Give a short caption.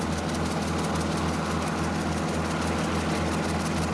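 Schweizer 300C helicopter running steadily on the ground, its four-cylinder Lycoming piston engine and main rotor turning with a fast, even pulse.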